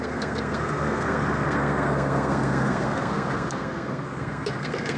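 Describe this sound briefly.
Road traffic going by.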